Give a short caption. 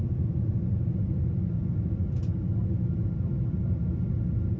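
Steady deep cabin roar of a Boeing 777-200ER in flight, heard from a window seat over the wing: its Rolls-Royce Trent 892 engines and the airflow over the fuselage.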